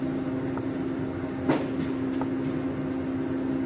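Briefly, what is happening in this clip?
Steady mechanical hum of kitchen equipment with one low drone, under a few scattered sharp clicks and light knocks of a chef's knife slicing salmon sashimi on a plastic cutting board.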